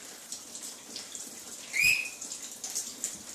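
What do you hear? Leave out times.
Shower spray hissing steadily with droplets spattering on a rainbow lorikeet and its perch.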